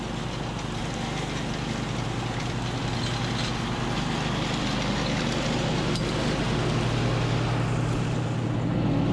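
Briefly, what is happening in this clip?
Husqvarna riding lawn mower engine running steadily while it mows tall rough grass and weeds.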